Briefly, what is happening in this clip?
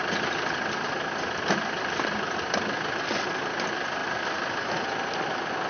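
Minibus engine idling steadily, with a few light knocks.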